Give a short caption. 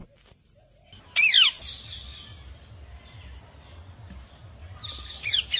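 Indian ringneck parakeets giving shrill, downward-sliding screeches.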